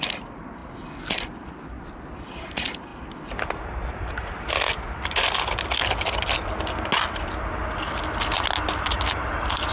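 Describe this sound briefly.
Irregular clicks and handling noise of hands working fishing tackle right at the microphone while retying a line.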